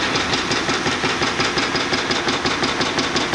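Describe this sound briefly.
A very large demolition excavator working, its Cat 395 diesel engine and hydraulics running steadily.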